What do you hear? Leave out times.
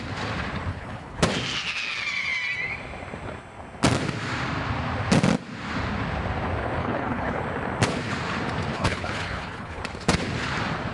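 Aerial firework shells bursting in quick succession: sharp bangs over a continuous crackle.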